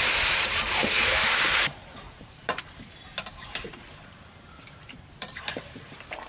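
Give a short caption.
Yogurt-marinated chicken pieces sizzling loudly as they go into hot mustard oil in a kadai and are stirred.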